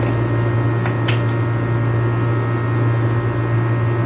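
Steady low electrical mains hum, with a few faint light clicks about a second in.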